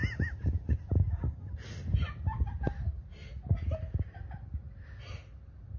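A person laughing off-camera in breathy snickers and chuckles, with a brief high wavering squeal at the very start; the laughter fades out over the second half.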